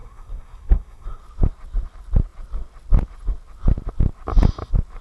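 A runner's own footfalls on a dirt path, picked up as rhythmic thumps through a body-worn camera: a strong thud about every three-quarters of a second, with lighter knocks between.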